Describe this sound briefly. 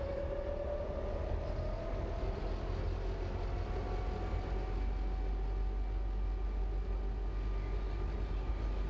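Inside an ICS articulated tram.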